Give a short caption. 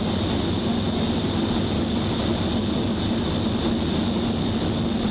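Light propeller airplane's engine running steadily in cruise flight, with wind noise rushing over it.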